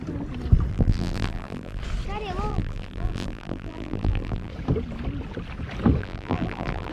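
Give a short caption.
Water sloshing against a moving kayak's hull on a lake, with occasional knocks on the hull and wind rumbling on the microphone.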